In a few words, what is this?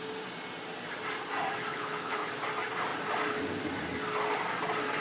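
vacuum cleaner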